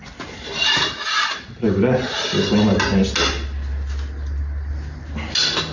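Steel extension pipe and torque wrench scraping and clinking on a bolt while it is tightened by hand, with a single sharp click about three seconds in and a run of metal clinks near the end as the wrench is lifted off.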